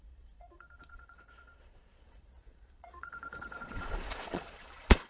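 Mobile phone ringtone, two short trilling rings about two seconds apart, then a single shotgun shot near the end.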